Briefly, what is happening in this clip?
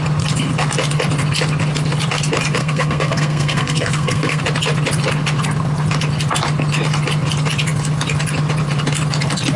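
Dense small clicks, taps and scratches of food being eaten and handled, with a steady low hum underneath.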